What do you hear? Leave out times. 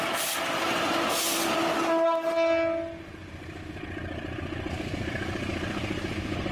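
Indonesian KAI diesel locomotive sounding its horn in two long blasts.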